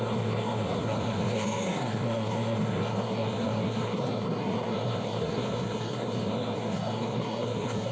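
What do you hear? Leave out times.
Mahindra Yuvo 575 tractor's 45 hp four-cylinder diesel engine running steadily under load while its rotary tiller churns wet mud, fading gradually as the tractor moves away.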